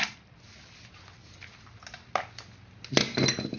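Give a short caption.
Sharp metallic clicks and clinks from a cordless impact driver with a half-inch socket working the bolts on the steel frame of a Kwik-Way on-car brake lathe.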